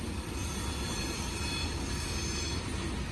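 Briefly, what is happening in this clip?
Freight train cars, mostly hoppers, rolling steadily past: a continuous rumble of steel wheels on rail.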